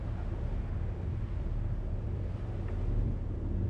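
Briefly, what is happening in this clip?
Motor yacht under way: a steady low engine drone, with wind buffeting the microphone and water rushing along the hull.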